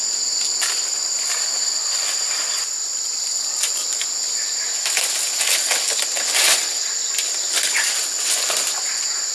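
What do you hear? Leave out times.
Insects chirring steadily in two high-pitched bands. Over them come scattered rustles and a few sharp knocks of palm leaves being handled and laid on a bamboo roof frame.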